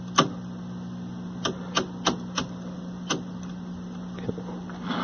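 Rotary channel selector of a 1973 Admiral hybrid colour TV clicking through its detents, about seven sharp clicks, over a steady hum from the set's speaker. About four and a half seconds in, a hiss of static comes up from the speaker as the tuner lands on an empty channel.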